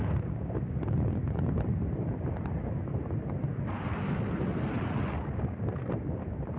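Wind buffeting the microphone: a loud, uneven low rumble, with a brighter hiss swelling for about a second and a half about four seconds in.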